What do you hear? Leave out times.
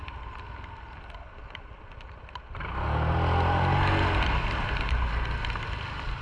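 Motorcycle engine running at low speed, its pitch rising and falling with the throttle.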